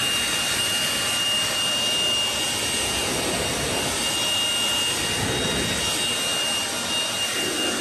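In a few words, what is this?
leaf blower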